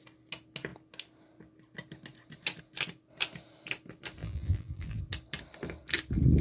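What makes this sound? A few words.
rag rubbing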